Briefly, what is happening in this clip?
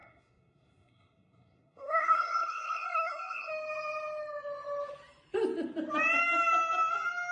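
Cat yowling in a standoff with another cat.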